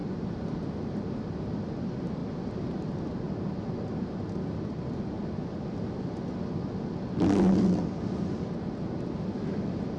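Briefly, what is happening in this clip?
Steady road and tyre noise heard inside a car driving on a rain-wet highway.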